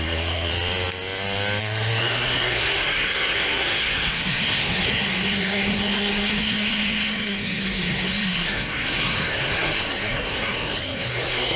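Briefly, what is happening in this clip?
TKM BT82 100cc two-stroke kart engine heard onboard, revving up and down lap after lap. Its pitch climbs as the kart accelerates and drops off when the driver lifts.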